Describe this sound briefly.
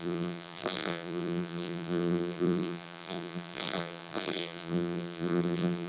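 The ball of a military trackball rolling in its housing as it is spun by hand, a low rumble that comes and goes. Sharp clicks are heard in clusters.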